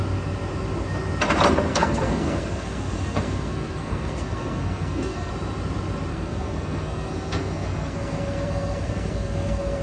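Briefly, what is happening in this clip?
Hitachi ZAXIS 210K hydraulic excavator's diesel engine running steadily.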